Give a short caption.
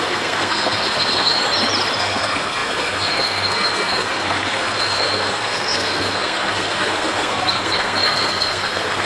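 River water running over stones, a steady rushing, with small birds giving short high chirps again and again.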